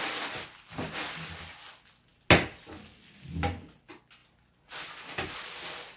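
Clear plastic wrapping crinkling and rustling in bursts as it is pulled off a car-audio subwoofer, with one sharp knock about two seconds in.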